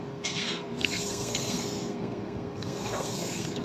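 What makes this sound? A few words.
paper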